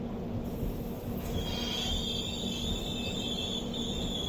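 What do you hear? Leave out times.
A passenger train's coach wheels squealing against the rails as it rolls slowly past, over a steady low rumble and hum.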